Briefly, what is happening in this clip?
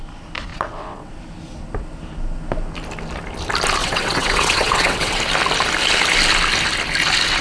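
Water poured from one plastic basin into another.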